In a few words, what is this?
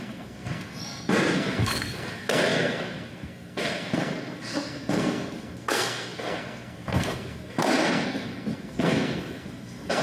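baseball catch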